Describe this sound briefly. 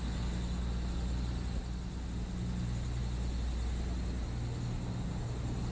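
City street traffic: a steady low rumble of engines and passing vehicles.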